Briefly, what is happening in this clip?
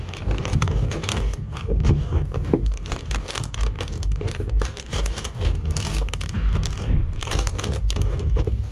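Armaflex foam insulation and duct tape crinkling and scraping against the sheet-metal pillar of a van, as the foam is worked into the cavity and drawn through by pulling on the tape. The scrapes come in irregular bursts.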